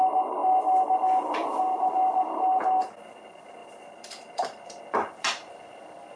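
Morse code (CW) signal received on an Icom IC-7300 tuned to the 20 m band: a single beep tone keyed on and off over band noise. About two and a half seconds in it cuts off as the antenna coax is disconnected, leaving a faint hiss. A few sharp clicks follow, the loudest about two seconds later: the coax connectors being swapped.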